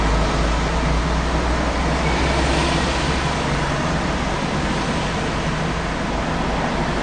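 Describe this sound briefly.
Steady low engine and road-traffic rumble heard from inside a car's cabin while it idles and creeps forward in slow traffic.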